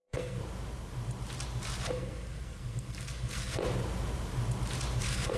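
Evenly spaced soft knocks over a low steady hum, alternating a duller knock with a sharper tick, each coming back about every 1.7 seconds.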